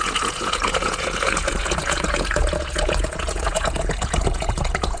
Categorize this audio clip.
Sound effects > Natural elements and explosions